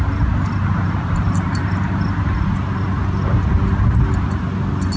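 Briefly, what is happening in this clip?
Open-air ambience.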